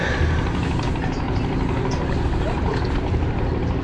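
Steady low rumble with an even noise over it: the boat's engine running.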